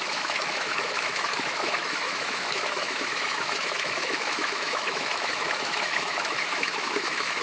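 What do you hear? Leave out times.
Small waterfall: water falling and running in a steady, unbroken rush with fine splashing, light and bright with little deep rumble.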